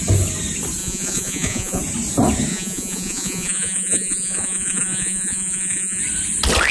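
Crickets and other insects trilling steadily outdoors, with a couple of faint knocks and one loud, brief, sharp noise near the end.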